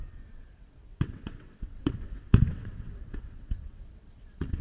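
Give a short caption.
Aerial firework shells launching and bursting in a long run of sharp bangs at irregular intervals.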